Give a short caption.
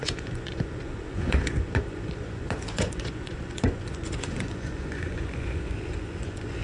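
Diamond-painting drill pen picking up round drills and tapping them onto the sticky canvas: light scattered clicks and soft scraping, with a few sharper clicks.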